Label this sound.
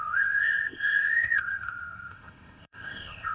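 whistling, puppy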